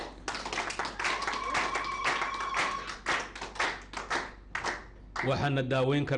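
An audience clapping for about five seconds. A steady high tone is held for about two seconds in the middle. A man's amplified speech resumes near the end.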